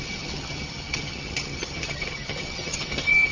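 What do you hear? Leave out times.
Steady low rumble of a car's engine and tyres heard from inside the cabin as it drives slowly along a rough lane.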